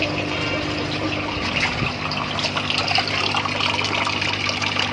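Water splashing and trickling steadily into an aquarium sump filter's chambers, with a steady low hum underneath.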